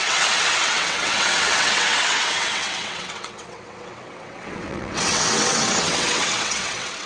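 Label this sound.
power tool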